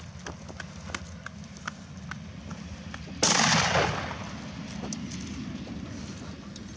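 A single loud gunshot about three and a half seconds in, sharp at the start and echoing away over about a second.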